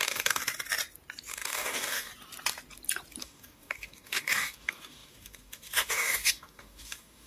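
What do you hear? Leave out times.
Knife blade scraping the softened surface of a water-soaked block, in many short, irregular wet scratching strokes, with drips into water.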